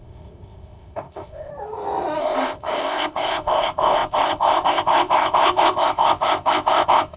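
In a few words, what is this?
chicken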